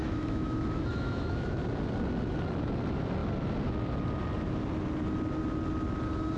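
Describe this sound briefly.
Traxxas Spartan RC boat's 1600kv brushless motor whining at high speed, over the rush of water and wind past the boat-mounted camera.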